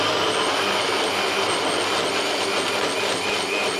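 NutriBullet personal blender motor running steadily as it purées a thick mix of roasted tomatoes, peppers and onion, with a high whine that wavers slightly throughout.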